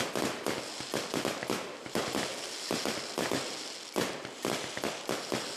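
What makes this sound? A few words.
pops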